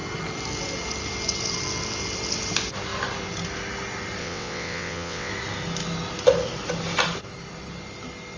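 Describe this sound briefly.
Food sizzling in hot oil in a pan, a steady hiss with a few sharp clicks of a spoon or spatula knocking the pan as it is stirred.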